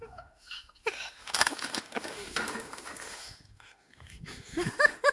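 A couple of seconds of rough rustling and scraping noise, then a short run of laughter near the end.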